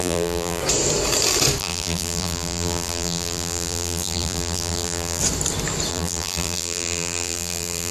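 Crunchy bite into a toasted wholemeal egg sandwich about one and a half seconds in, followed by sparse chewing and light clicks over a low steady hum.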